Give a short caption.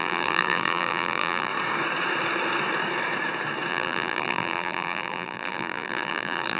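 Stockpiled fireworks going off en masse in the distance.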